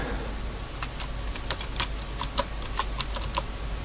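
Computer keyboard being typed on: a quick run of about a dozen separate keystrokes, starting about a second in, as a password is entered.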